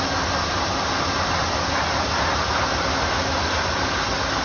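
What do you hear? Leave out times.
Amtrak diesel locomotives idling at the platform: a steady low rumble with a constant hum.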